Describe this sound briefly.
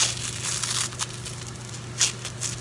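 A soap-soaked cellulose sponge being torn apart by hand in sudsy water.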